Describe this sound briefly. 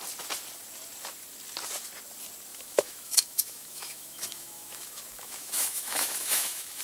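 Black plastic sheeting rustling and crinkling as it is handled and stretched over the hose, with irregular knocks of bricks being set down on it.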